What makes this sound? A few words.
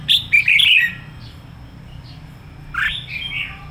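bulbul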